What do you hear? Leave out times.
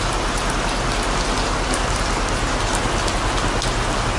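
Steady rain falling, with many small, scattered drop ticks over an even hiss.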